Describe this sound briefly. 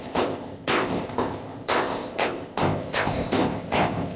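Body hammer striking the sheet-steel rear lower quarter panel of a 1955 Chevrolet against a dolly held on the outside.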